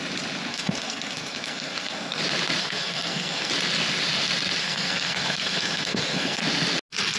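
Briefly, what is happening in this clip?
Sausages and diced potatoes frying in a pan.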